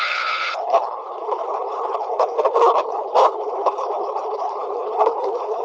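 Radio interference from a plasma TV heard through a shortwave receiver's audio on the 160-meter band. At first it is a faint buzz of steady tones, the interference left over with a toroid choke on the TV's power cord. Under a second in it switches to a loud, steady rushing hiss through a Kenwood TS-180S receiver: the original, unfiltered interference at 1.824 MHz, holding the S-meter near S9.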